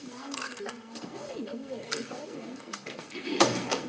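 Classroom chatter: several students talking quietly at once, with a few light clicks and one louder clatter near the end.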